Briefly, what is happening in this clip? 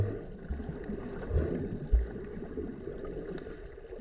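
Underwater sound picked up by a camera in its waterproof housing: muffled water noise with a low wavering hum that keeps dropping out and coming back, and scattered clicks.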